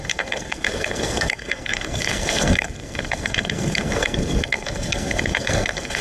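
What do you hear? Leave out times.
Mountain bike riding fast down a bumpy dirt trail.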